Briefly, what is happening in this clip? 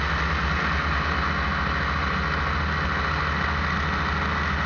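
Paramotor engine and propeller running steadily in flight, a loud, constant drone heard from the pilot's seat.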